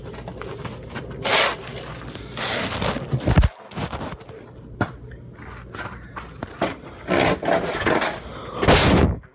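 Handling noise right on the phone's microphone: scraping, rubbing and knocks, with a sharp loud thump about three seconds in and a longer loud rubbing burst near the end.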